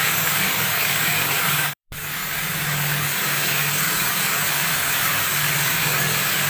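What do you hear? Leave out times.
Water tap running at full flow into a brimming bathroom tub, the stream gushing and splashing steadily with a low hum underneath.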